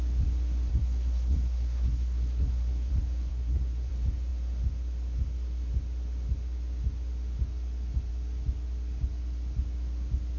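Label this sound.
electrical hum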